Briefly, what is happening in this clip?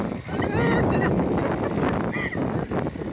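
Indistinct voices over a steady rumble of wind on the microphone.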